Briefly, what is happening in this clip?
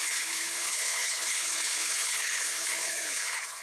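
Electric pepper mill grinding peppercorns.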